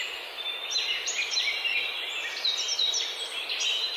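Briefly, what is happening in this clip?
Many songbirds singing and chirping at once: a dense chorus of short, high notes and trills.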